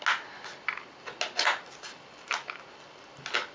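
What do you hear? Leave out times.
Scissors snipping repeatedly, cutting the thin plastic bottle mould away from set gelatin.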